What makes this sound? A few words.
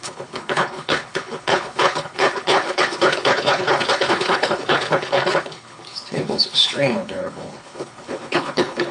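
cough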